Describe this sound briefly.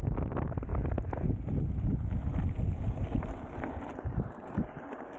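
Wind buffeting the microphone as a mountain bike rolls over a gravel track, with tyres crunching and the bike rattling in many short clicks and knocks.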